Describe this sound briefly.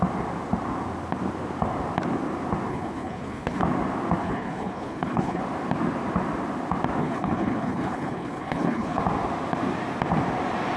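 Aerial fireworks shells bursting in repeated sharp bangs over a steady crackling din.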